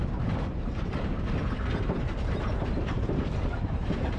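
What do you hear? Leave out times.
A vehicle in motion on a rough road: a steady low rumble with continual rattling and knocking throughout.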